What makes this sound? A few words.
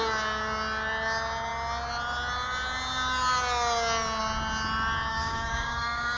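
model airplane engine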